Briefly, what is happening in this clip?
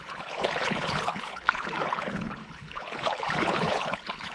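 A paddle working a small boat through the water: uneven swishing and splashing strokes.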